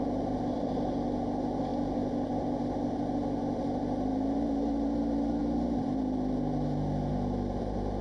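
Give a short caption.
Car engine idling, a steady low hum heard from inside the cabin.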